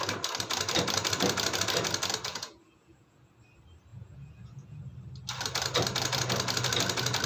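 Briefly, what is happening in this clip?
Sewing machine stitching in three runs.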